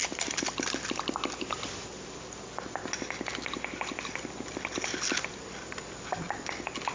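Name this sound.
clicking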